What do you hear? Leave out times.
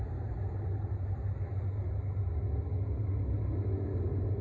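A pack of IMCA Modified dirt-track race cars running their V8 engines at race speed, a loud steady drone heard from the grandstand.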